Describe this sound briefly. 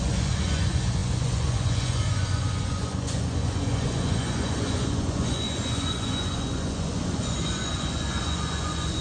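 Freight train autorack cars rolling past close by: a steady rumble of wheels on rail, with high-pitched wheel squeal coming and going.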